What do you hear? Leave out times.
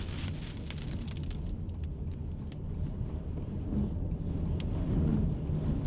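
Thunderstorm wind and rain.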